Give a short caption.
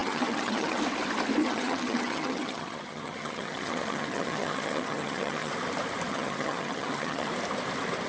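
Mountain stream water running over rocks and spilling down a small waterfall, a steady rushing.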